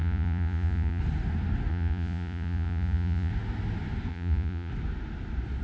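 Steady road traffic noise from cars passing on the adjacent street, a constant wash with a low rumble.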